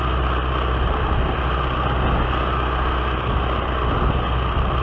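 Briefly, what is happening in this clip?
Aircraft engine running steadily in flight, a constant drone with loud wind rush over the onboard microphone.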